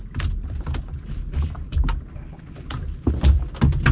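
Irregular knocks and clatter over a low rumble, with the loudest knock about three and a half seconds in.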